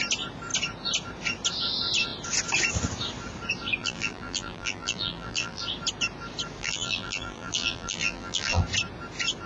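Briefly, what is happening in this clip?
Blackbird nestlings chirping in the nest.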